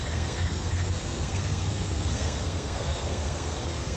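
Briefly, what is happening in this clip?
Night outdoor ambience: faint insect chirping, crickets, repeating over a steady low rumble.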